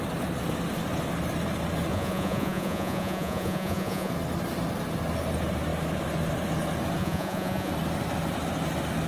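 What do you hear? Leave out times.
Kubota DC-93 rice combine harvester's diesel engine running steadily under load as the machine crawls through deep mud, a continuous low drone that swells slightly at times.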